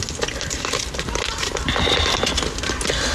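A small plastic seasoning packet crinkling and crackling in the hands, with many scattered light clicks, as its powder is shaken out.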